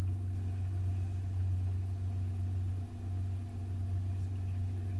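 Boat engine running steadily, a low even hum with a brief dip about three seconds in.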